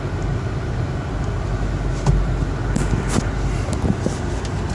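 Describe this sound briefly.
Steady low road rumble of a moving car heard from inside the cabin.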